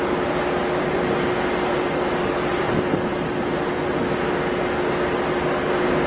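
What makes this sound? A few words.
ferry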